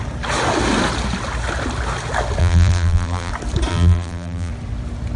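Water splashing and pouring off a swimmer as he climbs out of a pool, starting about half a second in and lasting about a second, then quieter water sounds.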